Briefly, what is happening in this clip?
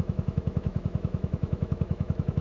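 Yamaha SR400's single-cylinder four-stroke engine through a Goods Tapered Corn slip-on muffler, riding under way.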